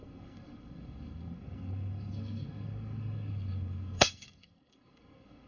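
A single sharp, loud firecracker bang about three and a half seconds in, after a low rumble that builds for a couple of seconds before it.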